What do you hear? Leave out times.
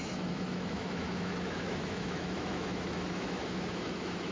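A freight train double-headed by two EF64 1000-series electric locomotives arriving at the station, growing louder as it approaches and passes.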